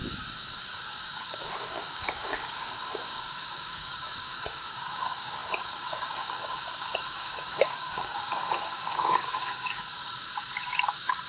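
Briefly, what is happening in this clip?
Sardines in tomato sauce simmering in an aluminium mess tin, popping and bubbling in small scattered bursts.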